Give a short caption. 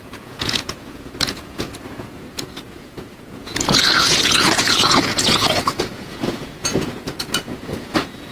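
Freezer frost being chewed close to the microphone.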